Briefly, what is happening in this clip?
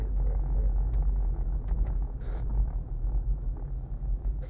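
Steady in-cabin rumble of a car driving slowly over broken, potholed asphalt, with road noise and occasional knocks and rattles.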